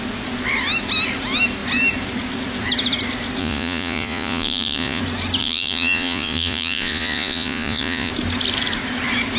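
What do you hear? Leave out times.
Several small birds singing together: a busy mix of short chirps, whistled notes and fast trills, over a faint steady low hum.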